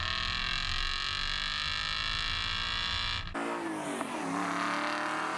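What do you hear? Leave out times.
Car engines revving.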